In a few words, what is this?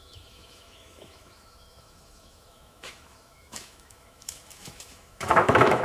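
axe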